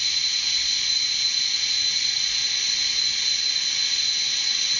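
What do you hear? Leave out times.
SEPECAT Jaguar's Adour turbofan engine running steadily on the ground: a high steady whine over a low rumble.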